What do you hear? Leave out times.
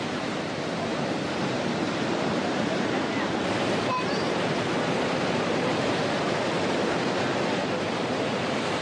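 Surf breaking and washing around in shallow water.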